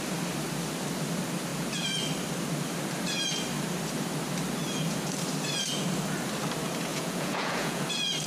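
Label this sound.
animal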